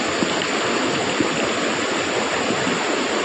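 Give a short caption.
Steady rush of flowing stream water, with a few brief clicks and knocks scattered through it.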